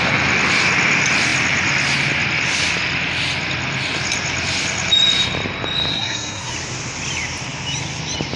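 Motor vehicle engine running close by with road noise, loudest at first and slowly fading over several seconds. A short high-pitched tone sounds about halfway through.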